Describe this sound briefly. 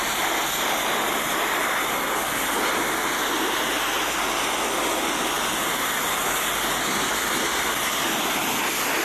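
Self-service car-wash pressure-washer lance spraying water onto a bicycle.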